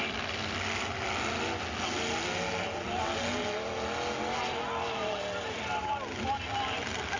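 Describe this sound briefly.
Several full-size demolition derby pickup trucks' engines running and revving together, their pitches rising and falling as they move around the arena.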